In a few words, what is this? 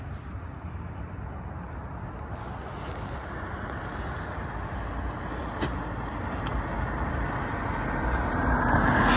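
pickup truck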